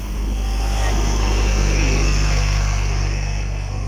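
A double-decker bus drives past at close range. Its engine and tyre noise swell to a peak about two seconds in, then fade as it moves away.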